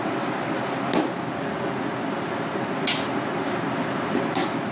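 Three short, sharp clicks about one, three and four and a half seconds in, the first the loudest, over a steady background hum in a small kitchen while sushi is being plated.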